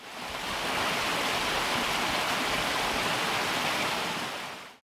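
A small woodland stream running: a steady rush of water that fades in over about the first second and fades out near the end.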